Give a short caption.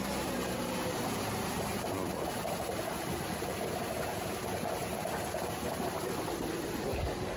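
Car engine idling steadily while coolant bubbles and gurgles in a spill-free funnel on the radiator filler, as air is burped out of the cooling system.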